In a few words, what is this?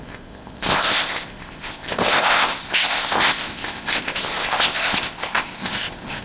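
kitten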